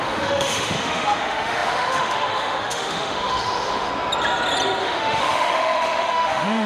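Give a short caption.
Live game sound of indoor basketball: a ball bouncing on a hardwood court, with players and people courtside calling out, echoing in a large hall.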